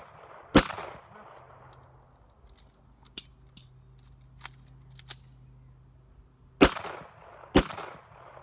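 Pistol fired in two pairs: two shots about a second apart at the start, a few faint clicks of a magazine reload, then two more shots about a second apart near the end. Each shot echoes briefly.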